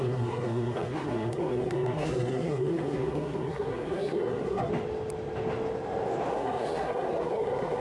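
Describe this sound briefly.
Keihan electric train running, heard from inside behind the front window: a steady rumble of wheels on rail with scattered clicks from rail joints.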